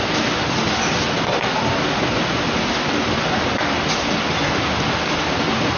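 Steady background noise of a working kitchen, with a few sharp knocks and clinks scattered through it at irregular intervals.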